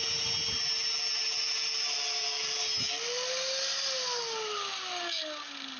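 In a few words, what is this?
angle grinder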